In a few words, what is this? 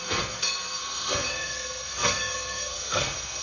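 steam locomotive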